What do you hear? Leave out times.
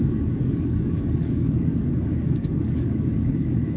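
Cabin noise of a Boeing 737-900 in flight, heard at a window seat beside the wing: a loud, steady low rumble of its CFM56-7B engines and the airflow past the fuselage.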